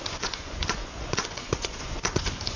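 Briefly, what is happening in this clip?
Paintball markers firing.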